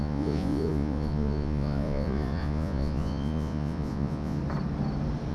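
Crickets chirping at a steady pace, about three high chirps a second, over a low steady hum.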